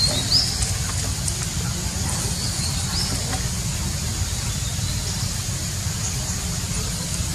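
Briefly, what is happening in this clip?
Outdoor ambience: a steady low rumble under a constant high insect hum.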